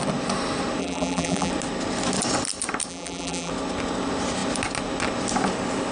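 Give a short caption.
Hands handling small 3D-printed plastic arm parts: scattered sharp clicks and taps as a steel ball end and a filament pin are fitted into a printed rod, over a steady low hum.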